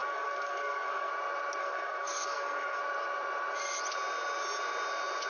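Laguna Revo 15/24 wood lathe running steadily, a hum with a fixed high whine, spinning a pawn blank. Two brief scrapes come about halfway and two-thirds of the way through, as a pencil marks layout lines on the turning wood.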